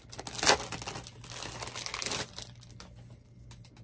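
Clear plastic packaging crinkling and rustling as it is pulled open by hand. The crinkling is loudest about two-thirds of a second in and dies down after about two and a half seconds, leaving a few faint clicks.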